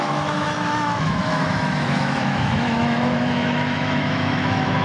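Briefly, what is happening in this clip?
Three GT race cars running nose to tail, their engines overlapping, with several engine notes rising and falling in pitch as they take a bend.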